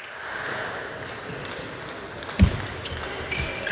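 Table tennis rally: a celluloid ball knocking on bats and the table in a few sharp ticks, with one loud low thud about two and a half seconds in.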